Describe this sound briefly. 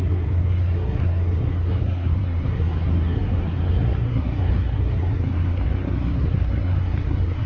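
Side-by-side UTV driving along a dirt track, heard from the driver's seat: the engine runs at a steady pace, a constant sound that is mostly low in pitch, with no change in speed.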